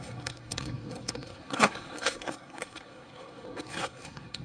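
Knife scraping scales off fresh rohu and kalbasu fish and cutting them: irregular short scrapes and clicks.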